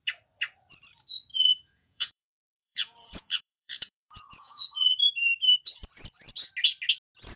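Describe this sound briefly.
Male hill blue flycatcher (tledekan gunung) singing: phrases of clear whistled notes that glide up and down.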